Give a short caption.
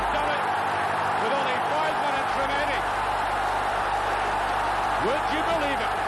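Large football stadium crowd cheering and chanting without a break, a mass of voices celebrating a goal.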